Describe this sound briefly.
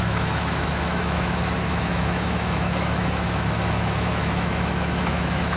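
Fire engines running steadily, a constant engine drone with a low hum, under an even hiss.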